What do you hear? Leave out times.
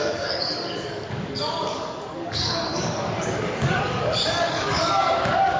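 Sounds of an indoor basketball game on a hardwood court: a basketball bouncing, short high sneaker squeaks and spectators' voices chattering, in the echo of a large gym.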